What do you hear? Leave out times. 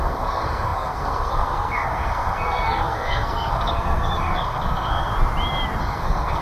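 Dawn birdsong: several small birds chirping and warbling over a steady background hiss.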